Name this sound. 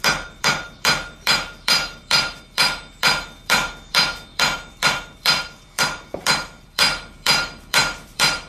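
hammer on anvil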